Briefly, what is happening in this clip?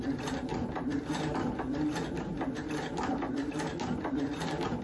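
Computerized home sewing machine stitching steadily through fabric, its motor running at an even speed with rapid needle strokes.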